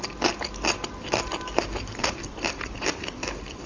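A person chewing food with the mouth closed: a quick, irregular run of small crunches and clicks.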